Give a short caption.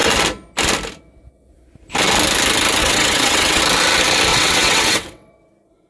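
Power impact wrench driving a shock absorber mounting bolt: two short blips.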